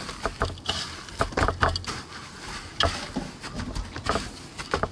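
Hands patting and pressing a chicken leg into coarse breadcrumbs in a stainless steel tray: irregular soft pats and taps, with sharper knocks about two and three seconds in.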